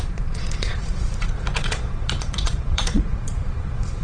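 Irregular light clicks of a computer keyboard and mouse in use, over a faint steady low hum.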